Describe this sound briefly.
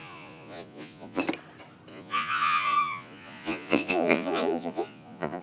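Scattered knocks and clicks of wood being handled.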